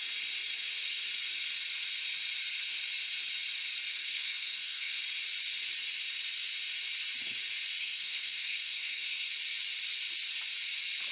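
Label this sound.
espresso machine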